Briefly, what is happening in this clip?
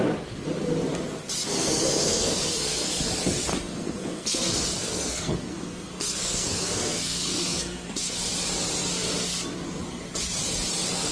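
Hot-water extraction carpet wand worked back and forth over carpet under suction, with a rhythmic rush on each stroke.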